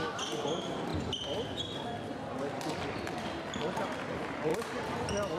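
Busy sports-hall din: many indistinct voices at once, with repeated short high squeaks of court shoes on the wooden floor and occasional sharp racket hits on the shuttlecock, all echoing in the hall.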